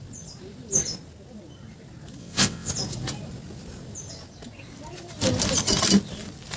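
Small birds chirping in short, high notes that fall in pitch, several times over. A few sharp knocks break in about two and a half seconds in, and a louder cluster of knocks comes around six seconds in.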